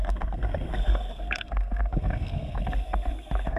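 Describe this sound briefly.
Muffled rush and deep rumble of river current against an underwater camera housing on a scuba drift dive, with irregular louder surges of bubbling.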